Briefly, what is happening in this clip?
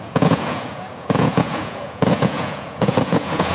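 Pirotecnica Cavour daytime salute shells bursting overhead in an irregular string of sharp bangs, each with a short crackling tail.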